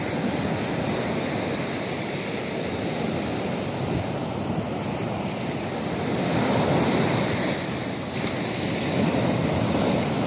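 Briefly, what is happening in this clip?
Surf breaking and washing up the beach in a heavy swell.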